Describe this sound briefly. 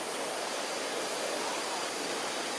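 Steady, even hiss of outdoor background noise, with three faint, brief bird chirps spread through it.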